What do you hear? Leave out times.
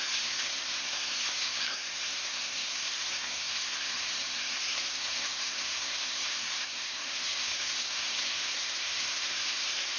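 Sliced pork and onion sizzling in a frying pan: a steady frying hiss that grows slightly louder, with a few small pops.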